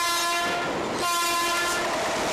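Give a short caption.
WAP-7 electric locomotive sounding its horn as it approaches at speed.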